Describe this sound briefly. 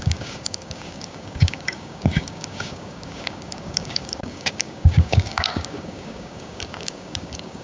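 Silicone spatula stirring and pressing cream cheese in a glass measuring jug: soft sticky squelches with irregular taps and clinks of the spatula against the glass.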